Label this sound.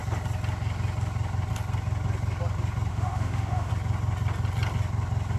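truck engine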